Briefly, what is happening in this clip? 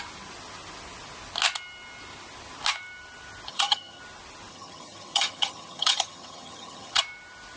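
The grey plastic push buttons of an MT-VIKI two-port manual network switch being pressed in and released, about a dozen sharp clicks in small groups of one to three. Some clicks leave a brief ring from the spring mechanism inside.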